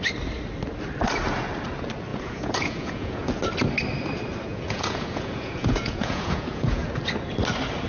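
Badminton rally: rackets striking the shuttlecock about eight times, roughly once a second, with short squeaks of court shoes between the hits, over a low murmur of the arena crowd.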